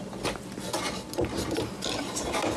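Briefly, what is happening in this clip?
Wooden parts and fittings of a Mabef M-22 French box easel knocking and rubbing as they are handled and adjusted, with scattered light taps and clicks.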